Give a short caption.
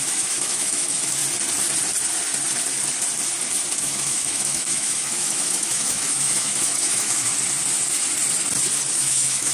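Carrots and pork frying in sauce in a nonstick pan, a steady sizzle, with a wooden spatula stirring through the food.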